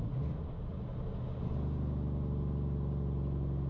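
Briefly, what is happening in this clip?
Semi truck's diesel engine droning steadily, heard inside the cab on the highway with road noise, its note shifting a few times as the load changes.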